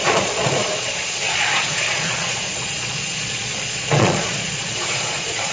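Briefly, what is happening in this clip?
Banana fritters frying in oil in a wok, a steady sizzle, with a few sharp knocks of kitchen utensils.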